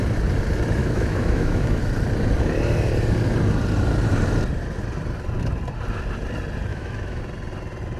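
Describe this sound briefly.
Dual-sport motorcycle engine running steadily.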